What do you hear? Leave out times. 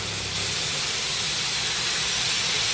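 Narrow-gauge steam tank locomotive No. 823 'Countess' running into the platform with its train, hissing steam loudly and steadily.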